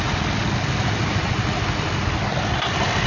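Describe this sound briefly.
Tractor engine running steadily while driving a wheat thresher.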